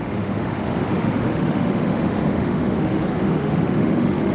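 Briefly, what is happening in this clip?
Steady rushing roar of open air on a high-rise balcony: wind mixed with the distant hum of city traffic far below. It starts abruptly and holds at an even level.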